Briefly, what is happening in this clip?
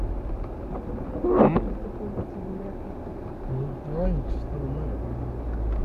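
Low, steady rumble of a car heard from inside the cabin as it drives on a wet road.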